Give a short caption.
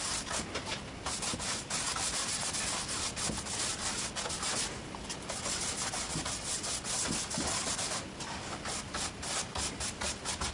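A bristle brush stroking liquid finish over the wood of a large turned bowl.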